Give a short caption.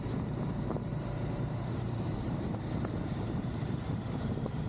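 Motorcycle engine running steadily while riding along a street.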